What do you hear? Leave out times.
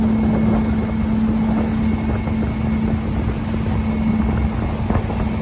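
Regal 26 XO motorboat running at speed across open water: a steady engine drone under rushing wind noise on the microphone.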